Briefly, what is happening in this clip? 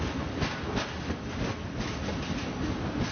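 Freight train of open-top goods wagons rolling past at speed: a steady rumble of wheels on rail with a fast clickety-clack of the wheels over the rail joints.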